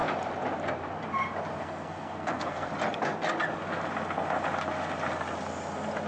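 Cat 320BL hydraulic excavator's diesel engine running steadily under working load, with repeated clanks and knocks as the bucket works the rocky dirt, most of them about two to three and a half seconds in.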